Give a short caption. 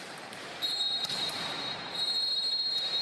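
Volleyballs being spiked in warm-up: sharp slaps of ball on hand and floor, repeated irregularly over a steady murmur of voices in a large hall.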